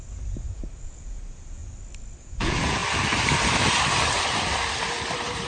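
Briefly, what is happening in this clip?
Electric bike riding along a trail: a low rumble of wind on the microphone.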